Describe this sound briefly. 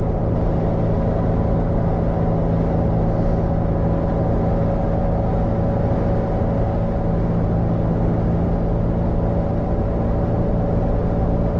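Steady tyre and road noise with a low engine hum from a car cruising at highway speed, heard inside the cabin. A faint whine creeps slowly higher in pitch.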